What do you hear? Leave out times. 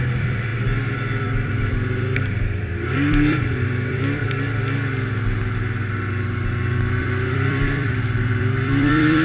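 Arctic Cat snowmobile engine running under way.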